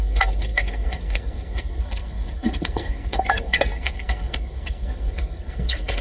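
Wooden chopsticks clicking and scraping against a stainless steel bowl as the last of the rice is scooped out, in quick, irregular clinks, with a steady low hum underneath.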